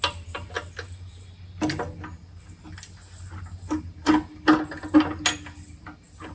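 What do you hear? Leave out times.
Footsteps and a string of light clicks and knocks as the controls and parts on the engine of a compact gas log splitter are handled before it is started.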